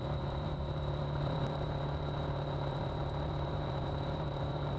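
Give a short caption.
BMW R1200GS Adventure's boxer-twin engine running steadily.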